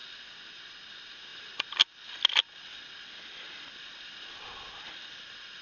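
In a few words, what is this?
clicks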